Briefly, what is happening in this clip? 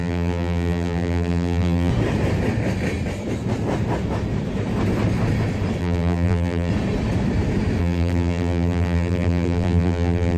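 Covered hopper cars of a BNSF freight train rolling past close by: steel wheels running over the rails in a steady, loud rumble and clatter.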